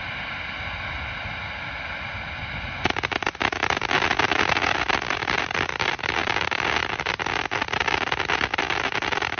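Spirit of Freedom firework fountain spraying with a steady, slightly pitched hiss. About two and a half seconds in it switches to loud, dense crackling that runs on until it stops abruptly at the very end.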